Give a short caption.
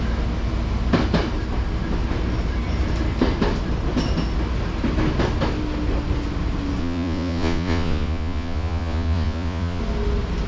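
Fujikyuko Line electric train running, heard from on board as a steady low rumble.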